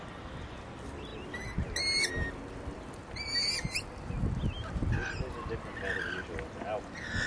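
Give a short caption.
Lorikeets calling in short, harsh screeches, about a dozen spread through the stretch.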